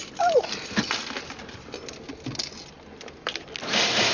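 Jangling, clinking and small knocks as the phone and her things are handled, with a short squeak about half a second in. Near the end a steady rushing hiss comes in.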